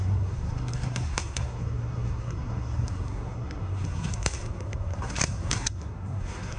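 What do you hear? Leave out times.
Scattered crackles and snaps, like dry leaf litter and brush being moved through while a fishing rod is handled, over a steady low rumble.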